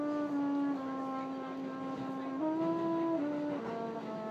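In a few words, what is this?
trombone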